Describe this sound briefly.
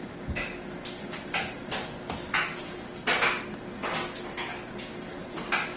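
Irregular short taps and scuffs on a hardwood floor as a ferret scampers about and a child shuffles on her knees after it, over a faint steady hum.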